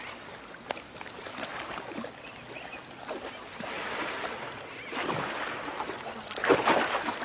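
Water splashing and sloshing in a shallow pool as crocodiles thrash while tearing apart and swallowing a carcass in a feeding frenzy, with small knocks in between and several louder splashes near the end.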